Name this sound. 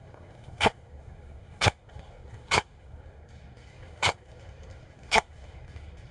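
airsoft gun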